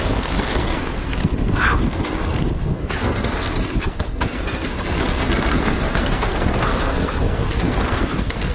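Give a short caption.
Wind buffeting the microphone and tyres rumbling over a dirt trail as a mountain bike descends at speed.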